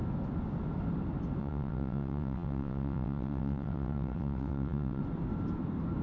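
Airliner cabin noise: a steady, loud, even rumble of the jet engines and rushing air, with a faint thin steady whine above it.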